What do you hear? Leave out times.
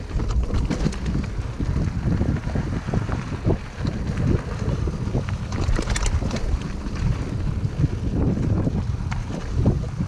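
Wind buffeting the microphone while a mountain bike rolls over dirt singletrack, its tyres rumbling.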